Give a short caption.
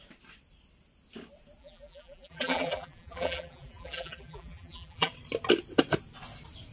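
Water splashing and sloshing in plastic basins as roselle calyces are washed.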